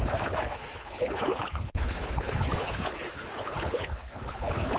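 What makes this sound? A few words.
wading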